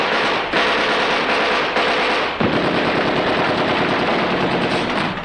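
Machine-gun fire, continuous and loud with no break.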